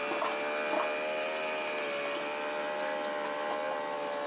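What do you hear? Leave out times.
Steady electrical hum of several layered tones.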